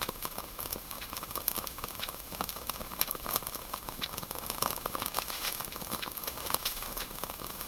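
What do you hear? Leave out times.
Fire Dragon solid fuel block burning in a Swiss army stove under a vessel of water: a steady faint hiss with dense, irregular crackling and ticking, as the water heats close to the boil.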